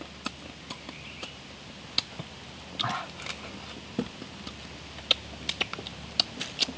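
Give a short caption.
A person eating cooked crab close to the microphone.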